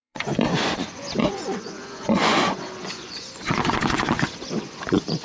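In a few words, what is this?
farm animals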